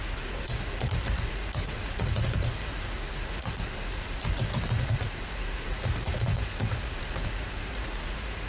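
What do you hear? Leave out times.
Computer keyboard typing: quick runs of key clicks in irregular bursts, broken by short pauses.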